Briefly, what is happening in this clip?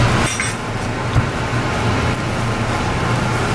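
Large clams sizzling in their shells on a wire grill over a fire, with scattered crackles over a steady low hum.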